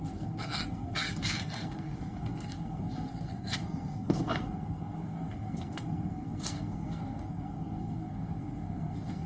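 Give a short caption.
Small scratches, clicks and rustles of fingers working a servo wire and its connector through a tight gap in a foam model airplane, scattered irregularly over a steady low hum.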